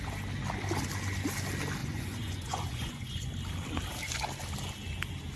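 Water splashing and trickling as a wet cast net is hauled up out of a pond and bunched in the hands, with irregular drips and splashes, over a low steady rumble.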